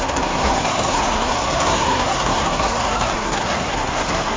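Heavy downpour rain beating on the tent roof overhead: a loud, even, unbroken rushing.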